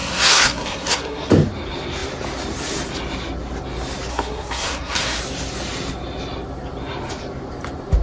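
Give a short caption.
Handling noises of a laptop box and its packaging: scattered knocks and clatters.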